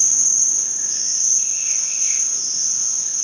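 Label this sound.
insect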